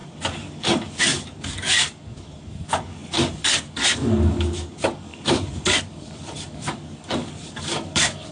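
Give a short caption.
Mason's trowel scraping up cement mortar and flinging it onto a concrete ceiling.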